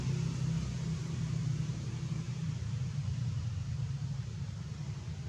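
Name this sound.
rumble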